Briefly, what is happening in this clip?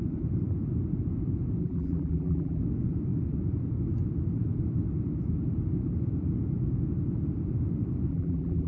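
Steady low rumble of cabin noise inside a Boeing 737 MAX-9 airliner in flight, heard from a window seat over the wing.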